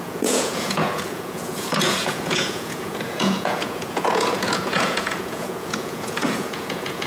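Irregular clicks, taps and knocks of an EVGA 1080 Ti FTW3 Hybrid graphics card, its cooler hoses and cables being handled and pushed into place in a PC case. The sharpest tap comes under half a second in.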